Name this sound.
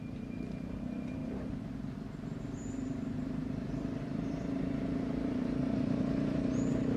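vehicle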